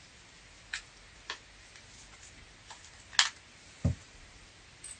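Handling sounds of a DSLR camera being unscrewed from a plastic mini tripod's mount and lifted off: a few light ticks and clicks, then two low knocks on the tabletop about four and five seconds in, the second the loudest.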